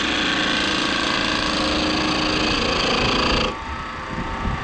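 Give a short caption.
Wood lathe running with a skew chisel cutting along a spinning oak spindle: a steady hiss of shaving mixed with a humming tone. The sound dips briefly a few times along the way.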